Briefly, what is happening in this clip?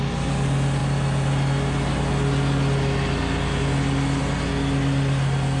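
Red stand-on zero-turn mower's engine running steadily while mowing, with slight dips in pitch now and then.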